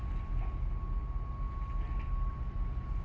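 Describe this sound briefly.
Wind buffeting the microphone: a dense, unsteady low rumble, with a faint steady high tone running through it.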